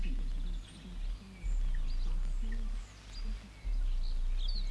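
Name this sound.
bird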